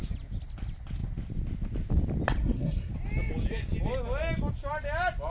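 Open-air cricket match with wind buffeting the microphone, a single sharp crack of bat on ball nearly halfway through, then players shouting in rising and falling calls, louder toward the end, as the shot runs for four.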